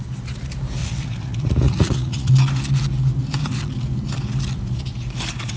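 Baseball cards being flipped and slid through by hand: a string of dry papery scrapes and flicks.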